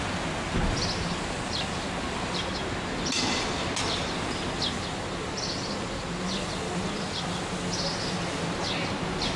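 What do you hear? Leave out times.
Small birds chirping, short high calls scattered throughout, over a steady background hiss.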